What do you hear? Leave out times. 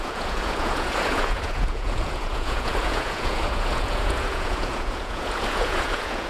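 Small wind-driven waves breaking and washing over a pebble shore in irregular surges, with wind buffeting the microphone.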